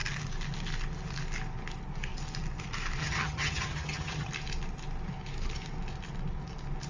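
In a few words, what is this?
plastic bag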